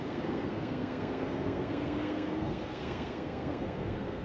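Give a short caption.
Ocean surf breaking and washing up the beach, a steady rushing wash with wind on the microphone.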